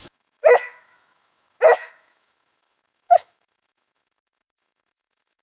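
A Drever hound's distant barking: three short single barks spaced a second or more apart, then quiet. The hound is giving tongue on a fresh scent track, which the hunter takes for a hoofed animal's rather than a hare's.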